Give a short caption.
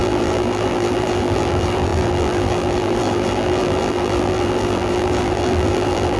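Small electric drum coffee roaster running mid-roast: a steady motor and fan hum over the rattle of Culi peaberry beans tumbling in the drum.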